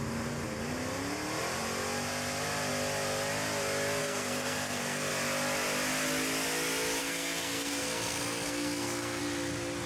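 Pickup truck engine running hard under full load while pulling a weight-transfer sled; the revs climb about half a second in, hold high and steady, then begin to drop near the end.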